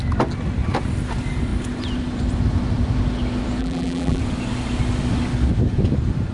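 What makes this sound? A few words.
car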